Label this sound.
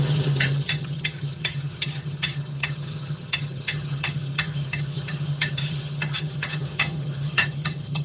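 ladle on griddle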